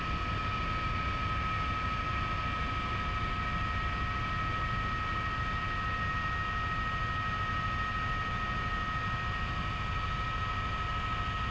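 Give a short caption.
Helicopter in flight heard from inside the cabin: a steady low rotor and engine rumble with a constant high whine over it.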